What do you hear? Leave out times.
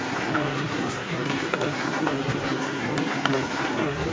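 Heidelberg SBB cylinder press, a flatbed cylinder letterpress, running: a steady, rhythmic mechanical clatter as the bed travels back and forth and the sheet grippers cycle.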